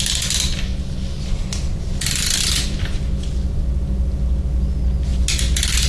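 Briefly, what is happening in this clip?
Socket ratchet wrench clicking in short quick runs as it turns bolts down, again and again with pauses, over a steady low hum. The bolts being run down hold the timing chain tensioner.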